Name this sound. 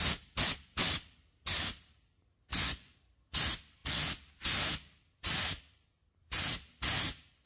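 spray gun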